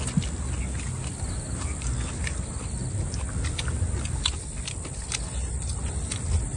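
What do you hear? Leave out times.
People eating by hand: scattered small clicks and smacks of chewing and of fingers picking at grilled fish and papaya salad, over a low steady rumble.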